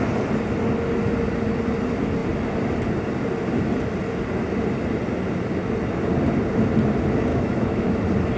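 Keikyu 600 series electric train running at speed through a tunnel, heard from inside the car: a steady rumble of wheels and running noise, with a faint steady hum.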